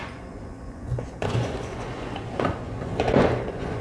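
Steel MGN12 linear rails being picked up and handled on the workbench: a few light knocks and clinks of metal, the loudest about three seconds in.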